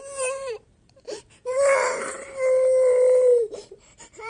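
Toddler crying in long wails: a short wail, then a loud held wail of about two seconds, and another starting near the end.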